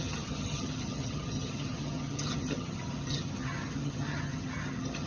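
Green chillies and herbs sizzling in a small pan of hot liquid for the dhokla tempering, a steady hiss, while a steel spoon stirs them.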